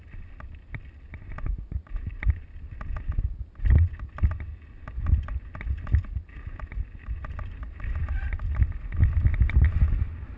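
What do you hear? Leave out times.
Mountain bike riding down a rocky gravel singletrack: a steady rumble of tyres and wind on the microphone, with constant rattling and clatter of the bike over stones.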